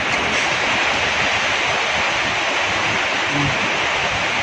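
Steady, even hiss of heavy rain.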